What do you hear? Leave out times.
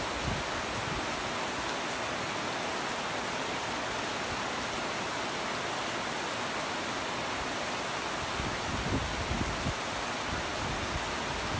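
Heavy rain falling steadily on a camping tent's fabric roof: a dense, even hiss.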